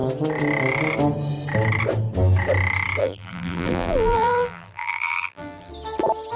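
Frog croaking: a series of croaks in a row.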